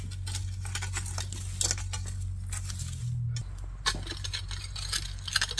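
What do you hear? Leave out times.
Scraping and clicking of a shovel and a metal garden rake working loose soil, with a few sharp clicks along the way.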